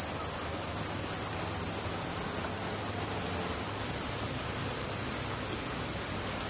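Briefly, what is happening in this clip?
Forest insect chorus: a steady, high-pitched shrill drone.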